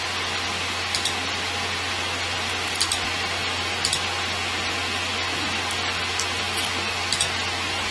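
A handful of faint computer mouse clicks, some in quick pairs, over a low steady hum of room tone.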